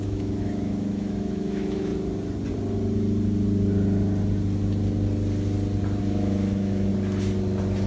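Steady, faint machine hum with a low drone and several steady overtones, like an electric motor running in a workshop, with a few faint clicks near the end.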